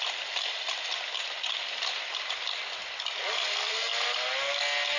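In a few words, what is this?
race engine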